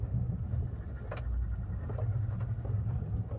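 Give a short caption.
Outboard motor of a small fishing boat running steadily at low speed, with wind and water hiss. Scattered light knocks and clicks come as the gillnet is fed out over the gunwale.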